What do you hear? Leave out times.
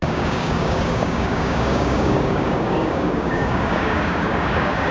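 City street traffic: engines and tyres of passing cars and a minibus.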